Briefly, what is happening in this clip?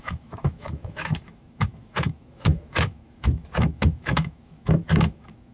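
Hand-held ink pad tapped again and again onto a plastic embossing folder to ink it.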